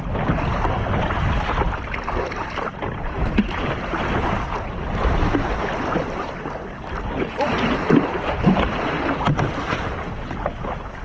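Water sloshing and splashing against a kayak's hull as it is paddled through choppy sea, with wind rushing over the camera microphone.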